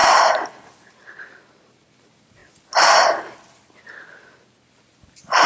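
A woman's forceful exhalations under effort, three sharp blown breaths about two and a half seconds apart with quieter inhalations between, one exhale for each repetition of a weighted squat-and-press.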